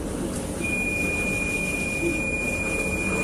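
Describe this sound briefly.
CAF metro train on Istanbul's M4 line with a steady low rumble throughout.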